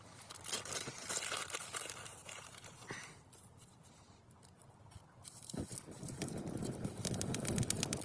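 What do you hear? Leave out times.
Wood campfire crackling, with scattered small pops and snaps.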